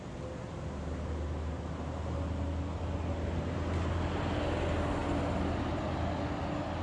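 Road traffic on a main road: a steady rumble of tyres and engines that swells as a vehicle passes, loudest about five or five and a half seconds in, then eases off.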